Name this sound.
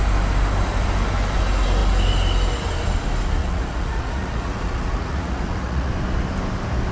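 traffic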